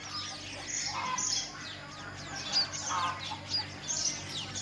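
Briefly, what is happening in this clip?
Birds chirping outdoors: a steady stream of short, high, falling chirps.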